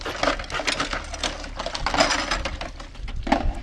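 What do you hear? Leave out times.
Dishes being hand-washed in a plastic basin.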